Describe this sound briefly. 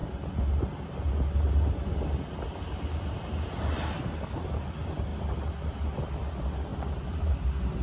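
Road noise of a moving car, heard from the vehicle: a steady low rumble with wind buffeting the microphone.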